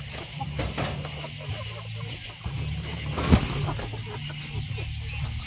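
Chickens on the roost clucking quietly, with one sharp knock about three seconds in.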